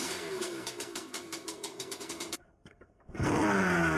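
Honda CR500's two-stroke single-cylinder engine idling with a fast, even popping, which cuts off about two and a half seconds in. After a short hush a dirt bike engine comes in much louder, its pitch swinging up and down as it revs under riding.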